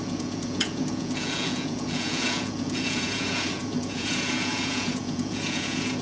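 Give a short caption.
Wood lathe running with a steady hum while a hand-held turning tool cuts a spinning purpleheart grip, a hiss that comes and goes with each pass.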